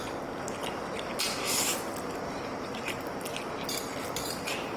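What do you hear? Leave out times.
Close-miked eating of instant noodles: wet chewing and slurping in short, irregular bursts over a steady background hiss.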